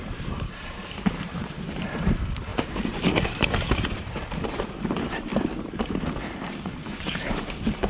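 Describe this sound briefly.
Mountain bike riding over a dirt forest trail: tyres rolling on the dirt with frequent knocks and rattles from the bike over bumps, and wind buffeting the microphone.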